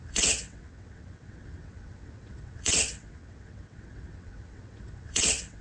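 Trainer balisong (Squid Industries Krake Raken V2.5) handles clacking together as the knife is flipped: three sharp clacks about two and a half seconds apart, each a quick double hit.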